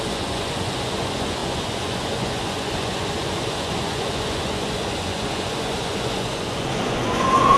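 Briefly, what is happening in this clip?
Old cardboard-mill machinery running: a steady mechanical noise that fades in and grows louder.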